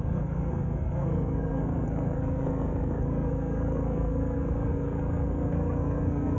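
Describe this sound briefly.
A 350 motorcycle's engine running at a steady cruise, its pitch holding even, over low road and wind rumble.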